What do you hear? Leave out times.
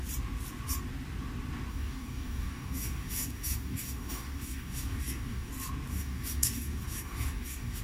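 A 5/8 Sheffield (George Wostenholm) straight razor cutting through several days' stubble on lathered skin.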